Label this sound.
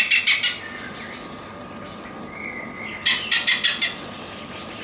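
hornbill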